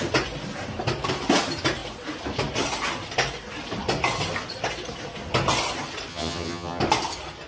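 Glass-and-metal ceiling chandelier swinging, its glass shades and arms clinking and rattling in a rapid, irregular clatter as an earthquake shakes the house.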